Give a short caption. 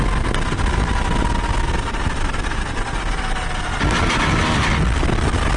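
Sport motorcycle engine running at high revs in top gear, its note climbing slowly as speed builds, with heavy wind rush.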